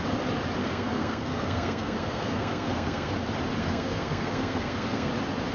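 Heavy rain falling steadily on a corrugated metal roof, an even, unbroken hiss.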